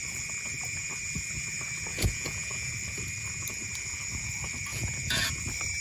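Wood fire crackling under a wok, with a sharp pop about two seconds in and another near the end, over a steady high-pitched chorus of night insects.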